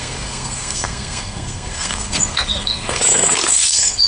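A few short, high bird chirps in the second half, over a rustling, scraping noise that rises near the end.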